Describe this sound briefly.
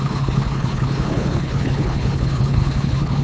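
Fire engine's diesel engine running as the pumper drives slowly up and past at close range.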